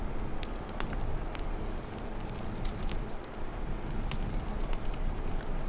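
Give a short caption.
Campfire crackling: scattered sharp pops and snaps over a steady hiss.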